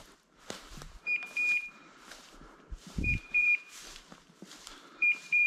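A hunting dog's beeper collar on a pointer sounding three pairs of short, high beeps about two seconds apart. Such a repeating signal is what a beeper gives when the dog stands still on point. Footsteps rustle through dry brush underneath.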